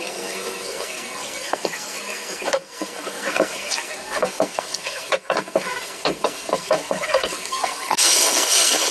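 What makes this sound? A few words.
boring machine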